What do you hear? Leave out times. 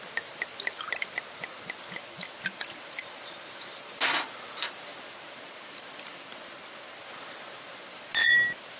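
Scattered small clicks and taps.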